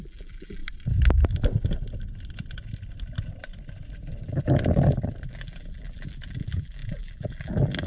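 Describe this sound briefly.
Underwater sound heard through a diver's action camera: water gurgling and sloshing against the housing.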